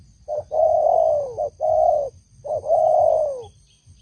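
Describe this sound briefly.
Spotted doves cooing: short phrases of several coos, each note sliding down in pitch, repeated with brief pauses between phrases.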